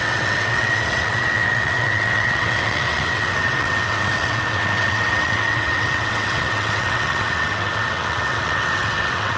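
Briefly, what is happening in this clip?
Combine harvester running steadily while harvesting corn: a continuous mechanical drone with a steady high whine over it.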